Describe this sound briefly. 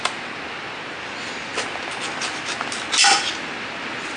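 Small ABS/PVC toy figurines being handled and set down on a marble tabletop: a few light plastic clicks.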